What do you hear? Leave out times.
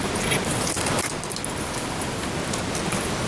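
Fingers winding a flat metal tinsel rib through the hackle of a fly held in a vise: faint scattered clicks and crinkles.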